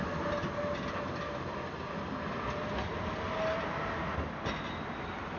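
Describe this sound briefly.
Trams running on street track.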